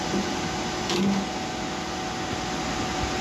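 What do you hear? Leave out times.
A CNC lathe is running, with the spindle turning a metal workpiece under flowing coolant, giving a steady machine noise with a hum.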